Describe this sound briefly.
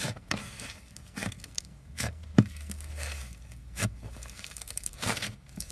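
Thick green slime being pressed and pulled apart by hand, making irregular crackling pops and tearing sounds as it stretches and air pockets burst.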